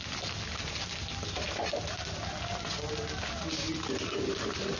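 An egg frying in hot oil in a small pan: a steady sizzle with fine crackling pops.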